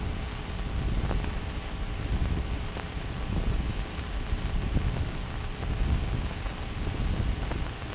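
Low rumble and hiss from a worn film soundtrack, with a few faint clicks.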